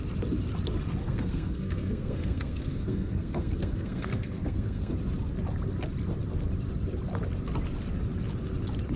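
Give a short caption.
Steady low noise of a boat on open water, with wind and water on the microphone, dotted with light clicks and knocks.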